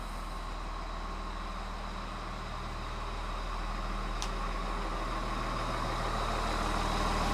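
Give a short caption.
Cummins diesel engine of a diesel-pusher motorhome running as the coach rolls slowly past.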